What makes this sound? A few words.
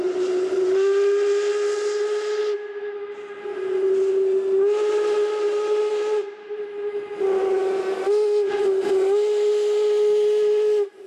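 steam locomotive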